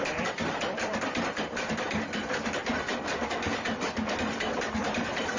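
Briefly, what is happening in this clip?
Home-built miniature erva-mate stamp mill (soque de erva) running: an electric motor turns a belt-driven shaft that lifts wooden pestles and drops them, giving a rapid, continuous clatter of wooden knocks over a steady hum.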